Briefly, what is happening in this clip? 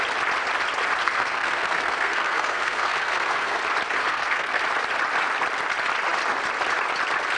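Audience applauding.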